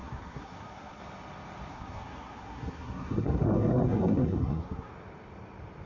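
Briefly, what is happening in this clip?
Steady rumble and hiss of jet airliner and ground-vehicle noise on an airport apron as a jet is pushed back from the gate.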